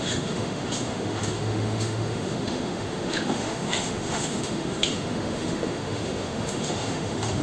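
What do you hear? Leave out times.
Eating rice by hand: wet, clicking chewing and smacking sounds and fingers squishing mushy, overcooked rice on a steel plate, with a few sharper clicks scattered through.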